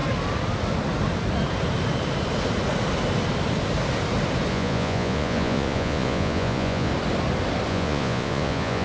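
Steady rushing drone of a distant MH-53E Sea Dragon helicopter's rotor and turbines, blended with surf-like noise and without distinct blade beats.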